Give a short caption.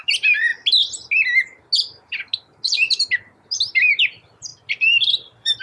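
Gray catbird singing: a few faint, scattered high notes.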